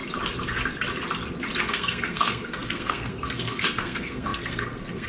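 Warm water sloshing and lapping in a clear plastic dough tub as it is swirled by hand to dissolve salt, a soft, irregular patter of small splashes.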